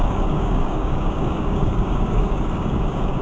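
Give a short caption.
Steady road noise heard from inside a car driving on a rain-soaked freeway: tyres running on wet pavement, with rain and spray on the car.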